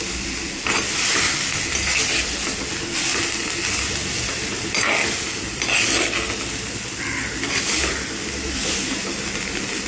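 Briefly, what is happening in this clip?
Onions and cauliflower sizzling in hot oil in an earthenware clay pot, stirred with a spatula that scrapes and knocks against the pot many times at irregular intervals.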